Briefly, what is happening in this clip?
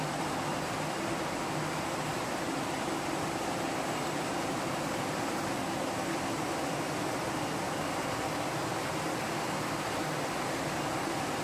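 Glass bottle frosting production line running: a steady, even machinery noise with a faint high whine throughout.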